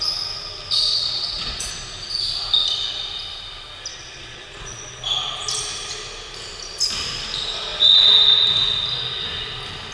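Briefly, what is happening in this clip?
Basketball game sounds in a large echoing sports hall: sneakers squeaking on the wooden court, the ball bouncing, and players calling out to each other.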